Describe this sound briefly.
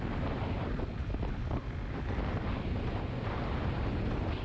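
Loud, steady wind noise rushing over the microphone of a camera mounted on a motorcycle moving at road speed.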